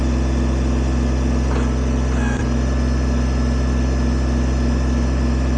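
Kubota BX23S sub-compact tractor's three-cylinder diesel running steadily at a constant engine speed, with a faint knock or two.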